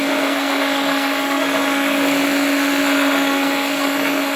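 Electric mixer grinder running at full speed, grinding pomegranate arils with milk into juice. It runs loud and steady throughout, a constant motor hum under a dense whirring hiss.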